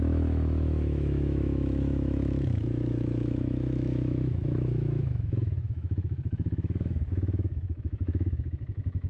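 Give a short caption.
Kymco Maxxer quad's single-cylinder engine running on a rough forest track, its pitch rising and falling with the throttle, with rattles and knocks from the machine over the bumps.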